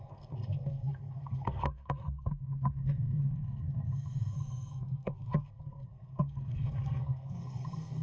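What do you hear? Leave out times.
Underwater recording of a scuba diver breathing through a regulator.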